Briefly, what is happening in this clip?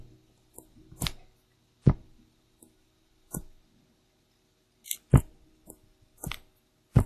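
About nine sharp clicks and taps at irregular intervals, from a computer pointing device being used to select and copy handwritten work on screen.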